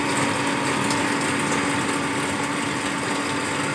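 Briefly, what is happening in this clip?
Denpoo DWF-073HT top-loading washing machine running a rinse with water in the tub: a steady motor hum with water swishing.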